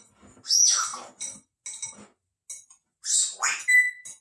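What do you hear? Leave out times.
African grey parrot making a run of short squawks, chirps and clicks.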